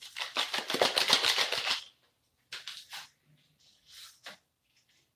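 Taco seasoning packet being torn open and crinkled: a dense, rapid crackle for about two seconds, followed by a few brief rustles.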